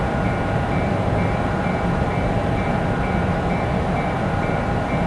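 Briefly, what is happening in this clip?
Steady hum of a stationary electric commuter train's onboard equipment, with a few steady whining tones over a low drone that does not change.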